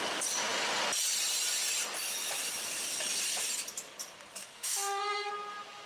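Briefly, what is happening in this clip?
Diesel-hydraulic shunting locomotive running light: steady engine drone with high wheel squeal on the curving yard track, growing louder as it comes past. Later a short horn toot and a few metallic clanks.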